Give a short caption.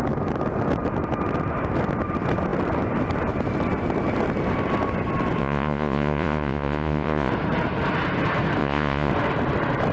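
Twin jet engines of an EVA Air Cargo Boeing 777 freighter running at climb power just after takeoff, a loud steady rumble. A faint whine slides slowly down in pitch as the jet passes overhead.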